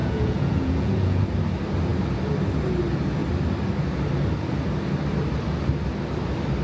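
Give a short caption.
Inside a Siemens S700 light-rail car running on its track: a steady rumble with faint whining tones that slide in pitch.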